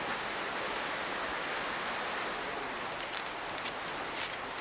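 Electric arc between carbon rods fed from a car battery, hissing steadily, with a few sharp crackles near the end, as it heats gold to melt it.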